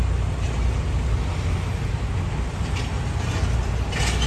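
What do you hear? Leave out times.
Steady low rumble of road traffic heard from inside a car.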